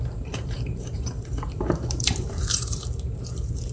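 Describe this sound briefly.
A person chewing and biting honey barbecue chicken wings close to the microphone.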